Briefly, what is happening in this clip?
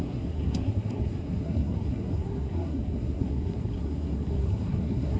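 Steady low rumble inside a car.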